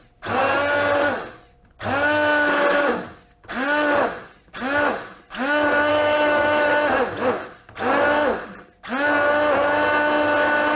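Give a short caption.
Hand-held immersion blender whirring in short pulses as it blends eggs and mandarin juice in a glass. There are about eight bursts, and on each the pitch rises as the motor spins up and falls as it stops.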